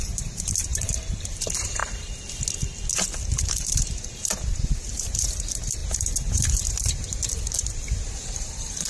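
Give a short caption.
Irregular sharp clicks and taps as a cast net is handled over a wooden dugout boat, its weighted edge and the catch knocking against the hull.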